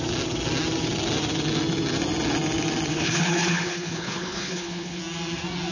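Several children's mini dirt bikes running at the starting gate, then accelerating away together as the gate drops about three seconds in.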